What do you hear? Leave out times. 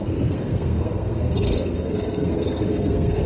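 Steady rumble of city traffic.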